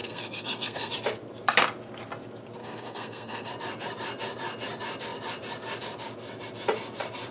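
Small hand wire brush scrubbing a milling-machine casting in rapid back-and-forth strokes, about five or six a second, scouring off paint residue softened by citrus stripper. A single sharper knock comes about a second in, and the scrubbing cuts off suddenly near the end.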